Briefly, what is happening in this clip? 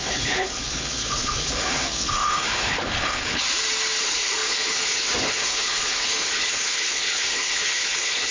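Spiral bevel gear being ground on a CNC gear grinding machine: a steady hiss of the spinning cup grinding wheel working the teeth under coolant spray.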